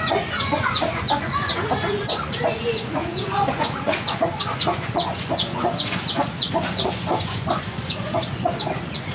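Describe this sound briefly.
Chickens clucking with short, scattered calls.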